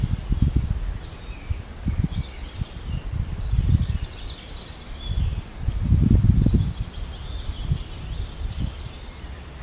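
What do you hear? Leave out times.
Woodland songbirds singing: repeated high chirps and trills, over low rumbles on the microphone.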